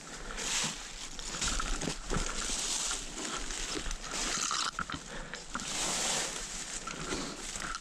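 Footsteps on damp leaf litter and the rustle of ferns and branches brushing past as a person pushes through dense bush undergrowth, with the loudest brushing scrapes about one to two seconds in and around four seconds in.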